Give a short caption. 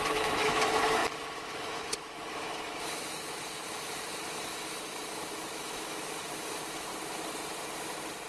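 Small benchtop metal lathe starting up: a click.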